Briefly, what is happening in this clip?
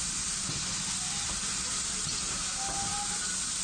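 Steam locomotive hissing steam steadily over a low rumble.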